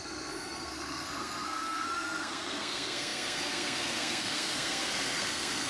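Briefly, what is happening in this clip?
Small jet engine on a kayak running and spooling up.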